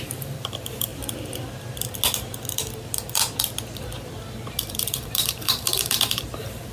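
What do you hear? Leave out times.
Crab-leg shells being cracked by hand and bitten, with close-up eating mouth sounds.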